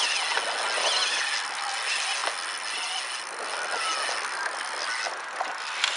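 Steady wind and water noise on open water from a fishing kayak, with a few faint scattered clicks.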